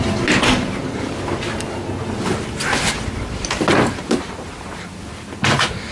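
A few knocks and thuds of doors and household things being handled: a quick double knock about half a second in, the loudest thud about four seconds in, and another near the end.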